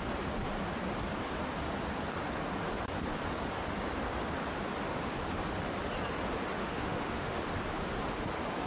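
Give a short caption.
Steady rush of running water: an even hiss that holds at one level without breaks.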